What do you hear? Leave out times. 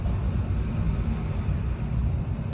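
Volvo B9TL double-decker bus's six-cylinder diesel engine running under way, with road noise, heard from inside the upper deck.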